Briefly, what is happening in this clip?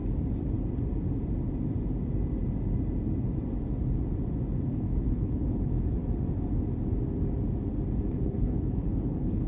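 Steady cabin noise of an Airbus A320-family jet airliner on its descent to land: the low, even rush of the turbofan engines and the airflow past the fuselage, with a faint steady high whine on top.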